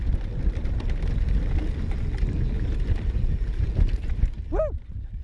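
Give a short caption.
Mountain bike descending rough grassy ground, recorded from the handlebar: wind buffets the microphone over steady tyre rumble and the rattle and clatter of the bike over rocks.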